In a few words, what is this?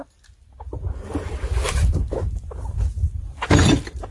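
chicken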